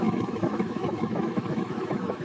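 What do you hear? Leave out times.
Motorcycle engine running steadily while riding.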